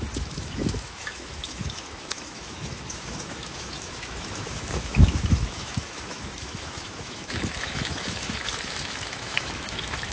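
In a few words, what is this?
frying oil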